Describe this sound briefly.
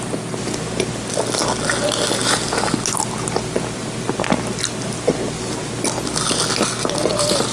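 Close-miked mouth sounds of eating soft tiramisu by the spoonful: wet, sticky chewing and smacking in irregular short clicks, with light clicks of a spoon in a plastic dessert cup.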